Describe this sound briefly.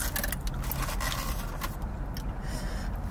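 Scattered crinkles and clicks of food and wrappers being handled while eating, over the steady low rumble of a car's interior.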